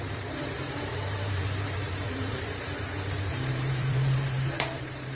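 Sautéed garlic, onion and tomatoes sizzling in oil in a frying pan, a steady frying sound. A steady low hum runs underneath and steps up slightly in pitch a little past halfway, and there are two light clicks near the end.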